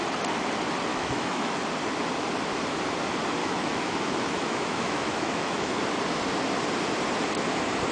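Shallow surf washing and swirling around rocks at the water's edge, a steady rush of water.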